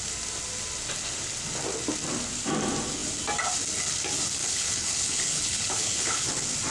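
Chopped onions and green chillies frying in oil in a nonstick pan, with a steady sizzle. A wooden spatula scrapes and stirs them in repeated, irregular strokes.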